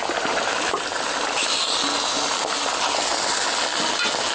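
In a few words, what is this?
frying food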